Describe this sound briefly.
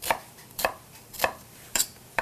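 Chef's knife chopping a peeled onion on a wooden cutting board.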